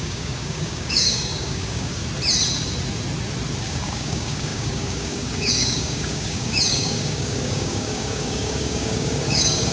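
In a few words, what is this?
bird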